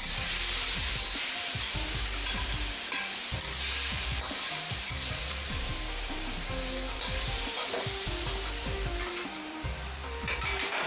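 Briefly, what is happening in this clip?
Halved cherry tomatoes sizzling in a hot carbon-steel wok while a metal ladle stirs and scrapes them, with sharp knocks of the ladle against the wok.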